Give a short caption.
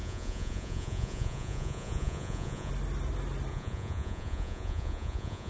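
Ferrovia Circumetnea Newag Vulcano diesel railcar pulling slowly past close by, its diesel engine running with a steady low hum.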